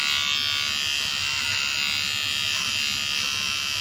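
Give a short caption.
Small electric pet trimmer buzzing steadily as it clips the fur between a cat's paw pads.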